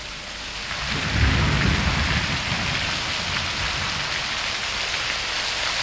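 Steady rain fading in, joined about a second in by a low rumble of thunder.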